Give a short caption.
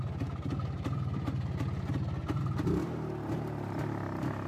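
IZh motorcycle's two-stroke engine running at idle.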